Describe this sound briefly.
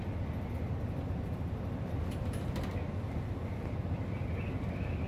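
Steady road and engine noise inside a car cruising on a multi-lane highway: an even low rumble with tyre hiss.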